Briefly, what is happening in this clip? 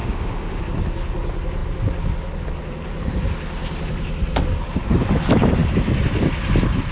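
An engine running steadily.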